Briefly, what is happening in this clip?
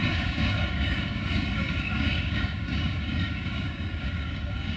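Diesel locomotive moving during shunting: a steady engine drone over rail rumble, fading gradually as it draws away.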